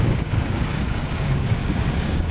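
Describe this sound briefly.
Steady low rumble of vehicle engines with road and wind noise, heard from close behind a low-loader truck carrying a bulldozer.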